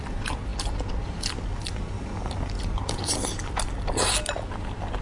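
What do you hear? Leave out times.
Close-miked eating of soft whole eggs from hot-and-sour broth: wet biting, chewing and lip smacks in irregular clicks.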